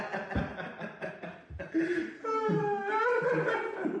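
Several men laughing; a little over halfway through, one voice rises into a long, high-pitched laugh.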